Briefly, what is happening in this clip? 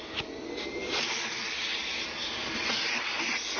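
Hoover backpack vacuum running, its hose attachment sucking dust out of a fabric chair's upholstery. The rush of air rises and falls as the nozzle moves over the fabric, with a thin motor whine underneath.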